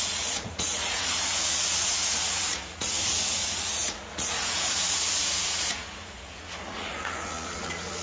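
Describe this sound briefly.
Carpet extraction wand spraying hot water onto carpet and vacuuming it back up in repeated strokes, the hiss dipping briefly between strokes.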